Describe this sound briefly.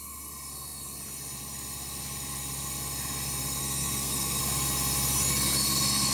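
Atmos PDP 35 portable air compressor's engine running steadily, with a low hum and a hiss of air. It grows steadily louder.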